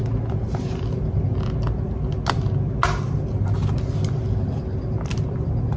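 Clear plastic snap-closure pouch in a cash binder being handled: soft plastic rustling and scattered clicks, with one sharp click about two and a half seconds in.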